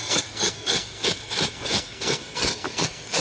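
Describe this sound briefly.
Firework burning.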